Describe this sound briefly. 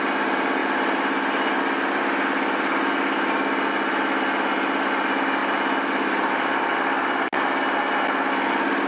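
Compact tractor's engine running steadily at a constant speed while the tractor moves logs with its front loader.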